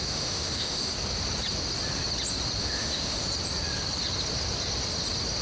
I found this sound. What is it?
Rural Vermont Morning
Taken using Voice Record Pro on an iPhone 11 Pro. Early morning, late summer day in a bucolic Vermont countryside.
ambience, ambient, field, meadow, morning, quiet, recording, soundscape, still